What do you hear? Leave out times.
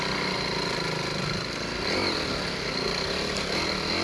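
Dirt bike engine running at riding speed along a dirt trail.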